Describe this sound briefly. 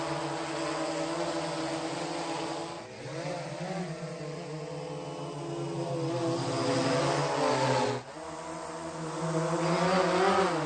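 Quadcopter drone rotors humming steadily, the pitch wavering and bending as it manoeuvres.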